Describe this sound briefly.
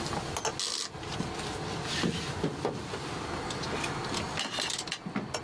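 Metal clicks and clatter of wheelchair tie-down fittings and straps being handled and snapped into the floor rails of a wheelchair-accessible vehicle, a dozen or so sharp knocks, over a steady low hum.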